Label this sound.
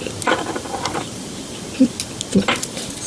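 plastic frame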